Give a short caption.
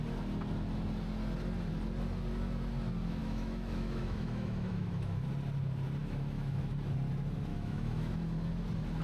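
Kawasaki KRX 1000 side-by-side's parallel-twin engine running as it drives a rough trail, heard from inside the open cab.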